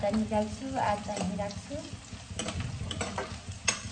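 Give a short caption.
Food frying with a steady sizzle in a pan of chicken biryani, stirred with a spoon that scrapes and clinks against the pan.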